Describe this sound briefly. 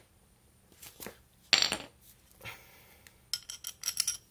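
Metal fan-motor parts and tools being handled.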